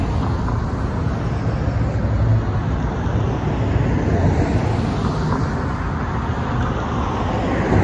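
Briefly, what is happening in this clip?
Road traffic: cars and a pickup truck driving past, a steady hum of engines and tyres.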